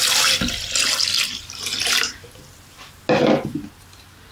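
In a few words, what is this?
pouring water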